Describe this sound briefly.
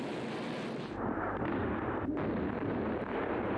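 Steady roar of a ship-launched cruise missile's rocket booster at lift-off.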